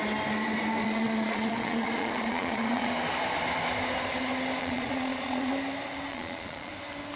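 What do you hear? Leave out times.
BREL Class 318 electric multiple unit pulling away, its traction motors whining in a slowly rising pitch over the rumble of the wheels.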